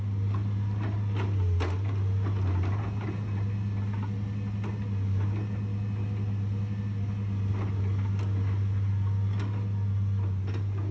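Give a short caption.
Diesel engine of a Cat excavator-based log loader running steadily as it swings and handles logs with its grapple, with scattered knocks and clanks of logs and grapple.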